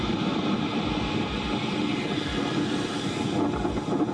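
Steady rushing noise of surf and wind at a shore, with a low rumble pulsing underneath.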